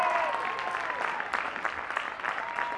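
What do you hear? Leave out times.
Spectators clapping and cheering a goal.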